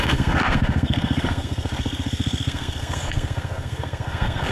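Honda TRX250EX sport quad's single-cylinder four-stroke engine idling with a steady, even pulse. There is a loud clunk about half a second in.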